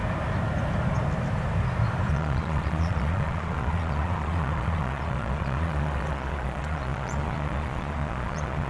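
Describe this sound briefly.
Outdoor ambience: a steady low rumble that neither rises nor falls, with faint short bird chirps scattered through it.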